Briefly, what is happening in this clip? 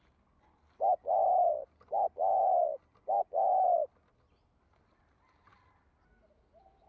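Spotted dove cooing in two bouts.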